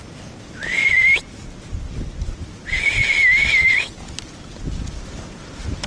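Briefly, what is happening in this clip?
A person whistling two notes. The first is short and slides up into a steady high pitch.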